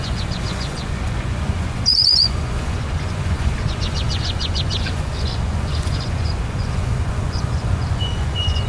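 Small songbirds calling: short runs of quick high chirps and trills, a brief loud burst of high notes about two seconds in, and a thin whistled note near the end, over a low steady rumble.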